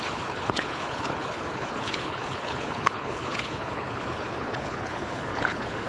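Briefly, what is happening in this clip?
The fast-flowing Truckee River rushing steadily over rocks. A few light clicks come through it.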